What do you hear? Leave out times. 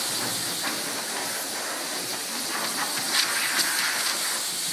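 Compressed shop air hissing steadily from a handheld air blow gun, blowing sanding dust off a freshly dry-sanded surface.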